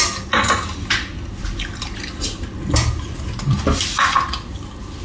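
A person chewing a mouthful of pork sisig close to the microphone, with scattered short wet smacks and clicks of the mouth.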